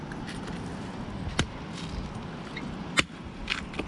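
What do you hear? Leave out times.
Large knife chopping into a mature brown coconut resting on a palm log.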